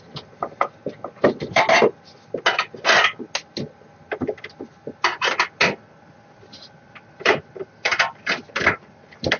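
Irregular clicks, knocks and rattles of cables being handled and plugged into a computer, several small sharp sounds half a second in scattered clusters.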